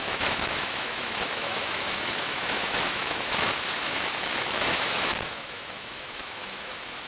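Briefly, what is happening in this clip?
Steady hiss with a few sharp knocks of rattan weapons striking shields and armour.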